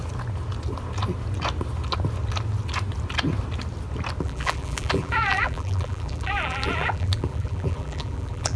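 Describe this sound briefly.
Mother dog licking her newborn puppies: faint wet clicks and smacks.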